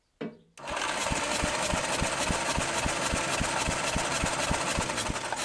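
Starter cranking over the pony (starting) motor of a 1954 Caterpillar No. 6 shovel: a steady whir with even pulses about six a second, starting about half a second in after a short knock. The engine turns over without firing, during a test for spark at a plug held against metal.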